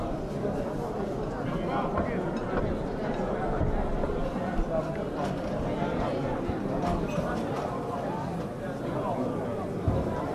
hupperdange, duarefstrooss
On the street during a public city venue day. The vivid sound of many voices and walking people inside several food and sale stands and information points.
Hupperdange, Duarrefstrooss
Auf der Straße während einem Ortsfest. Das lebendige Geräusch von vielen Stimmen und umher laufende Menschen an mehreren Essens- und Verkaufsständen und Informationspunkten. Aufgenommen von Pierre Obertin während eines Stadtfestes im Juni 2011.
Hupperdange, Duarrefstrooss
Dans la rue pendant une fête locale. Le bruit vivant de nombreuses voix et des gens qui courent dans toutes les directions, sur des stands d’alimentation, de vente et d’information. Enregistré par Pierre Obertin en mai 2011 au cours d’une fête en ville en juin 2011.
Project - Klangraum Our - topographic field recordings, sound objects and social ambiences
Luxembourg, 2 August 2011, 18:32